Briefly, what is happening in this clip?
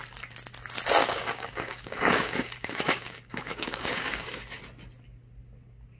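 Clear plastic garment bag crinkling as it is handled and opened to take out a shirt.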